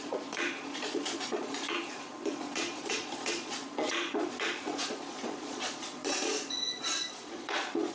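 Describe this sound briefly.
A metal spatula scraping and clinking against a stainless steel pan as food is stirred, in irregular knocks and scrapes.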